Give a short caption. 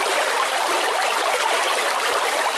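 Forest stream rushing in small rapids over rock slabs: a steady, even rush of water with no let-up.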